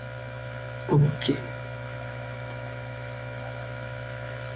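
Steady electrical mains hum, unchanging throughout, with a faint buzz of higher steady tones over it.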